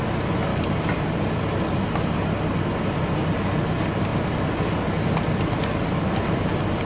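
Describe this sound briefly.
Steady low hum and rumble of the truck running, with a few faint ticks over it.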